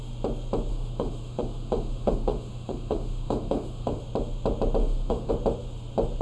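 Stylus tapping and clicking on a touchscreen display while handwriting words: a faint, irregular run of short taps, several a second.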